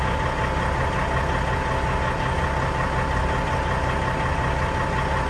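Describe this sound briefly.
Heavy-duty diesel engine of a 1999 Kenworth W900L truck idling steadily to build up air-brake pressure, with a steady whine on top.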